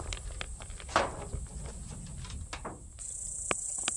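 Steady high-pitched insect drone, much louder after about three seconds, with a low rumble and a few light clicks and taps.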